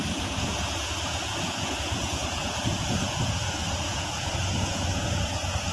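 Steady rushing of water churned up by a tugboat passing close alongside, with a low rumble beneath.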